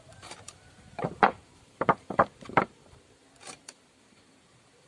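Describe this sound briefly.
Scattered knocks and clatter of wooden boards and blocks being handled, shifted and set down on a wooden workbench.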